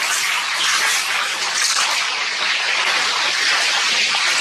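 Soft rustling and light crackling of grass and dry leaves, with one sharper crackle about two seconds in, over a steady hiss.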